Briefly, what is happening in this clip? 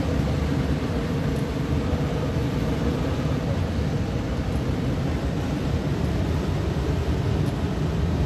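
Steady engine drone and road noise inside a moving vehicle's cab, cruising at a constant speed on an open road.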